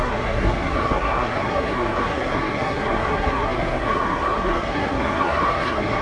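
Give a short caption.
Steady distant outdoor hum of machinery and traffic.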